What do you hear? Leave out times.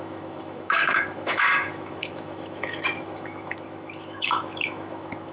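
Coffee dripping and splashing as savoiardi (ladyfingers) are dipped one at a time into a glass bowl of coffee.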